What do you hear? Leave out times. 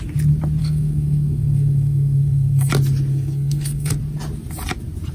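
Stiff trading cards being flicked through by hand, making faint scattered clicks and snaps as cards are slid off the front of the stack, over a low steady hum.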